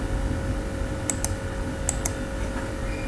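Computer mouse clicking faintly: four short clicks in two quick pairs, over a low steady hum.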